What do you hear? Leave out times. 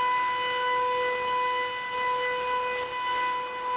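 Router spindle of an all-in-one slab flattening machine running its surfacing cutter over a wood slab: a loud, steady high whine with overtones.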